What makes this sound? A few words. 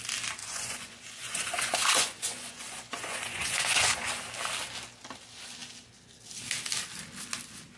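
packaging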